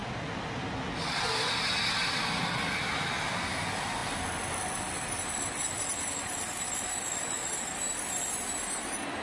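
SNCF Régiolis multiple unit running into the station and past at close range, its wheels and running gear rumbling; from about four and a half seconds a high-pitched squeal of several tones sets in as it brakes to a stop.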